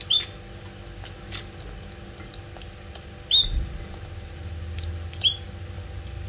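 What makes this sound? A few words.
canary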